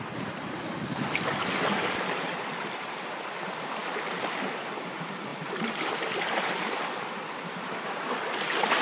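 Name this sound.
waves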